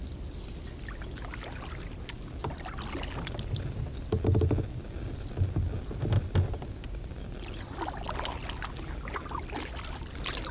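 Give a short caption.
Kayak being paddled through calm water among floating ice: light trickling and scattered small ticks of water.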